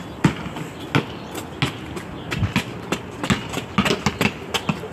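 Basketball being dribbled on a concrete driveway: a series of sharp bounces, roughly two a second at first and coming faster from about three seconds in.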